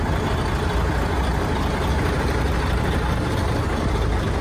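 Heavy diesel truck engine idling steadily, a deep even rumble.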